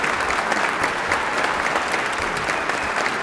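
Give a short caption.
Large audience applauding, a steady, dense clapping that holds at an even level without letting up.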